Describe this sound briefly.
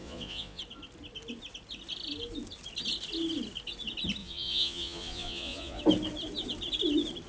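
A brood of Wyandotte bantam chicks peeping.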